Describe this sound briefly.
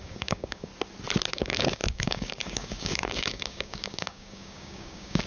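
Product packaging being torn open and crinkled by hand.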